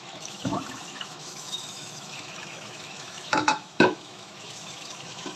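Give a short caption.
Kitchen tap running into a stainless steel sink as a whole fish is rinsed and rubbed under the stream.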